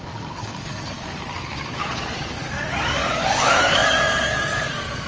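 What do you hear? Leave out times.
ZD Racing 1/10 RC monster truck's brushless electric motor whining as the truck accelerates.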